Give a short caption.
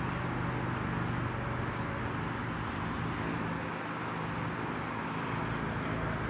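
Steady road traffic noise with a low engine hum.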